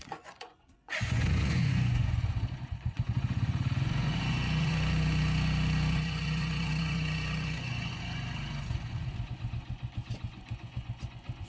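Motorcycle engine starting abruptly about half a second in, revving and then running steadily, before settling into an even putt-putt of about five beats a second.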